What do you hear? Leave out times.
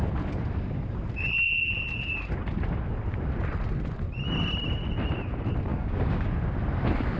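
Downhill mountain bike ridden fast over steps and rough dirt, heard from a helmet camera: heavy wind on the microphone mixed with the rattle and knocks of the bike over the ground.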